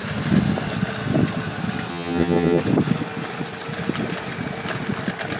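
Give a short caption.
Wind buffeting the microphone in irregular gusts and thumps while riding along a paved bike path, over a steady low hum from moving along.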